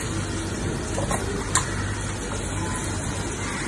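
Raw peanuts and tempering spices frying in hot oil in a kadai, a steady low sizzle, with two short clicks a little over a second in, the second one sharp and the loudest.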